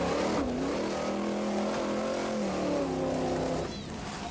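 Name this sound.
truck engine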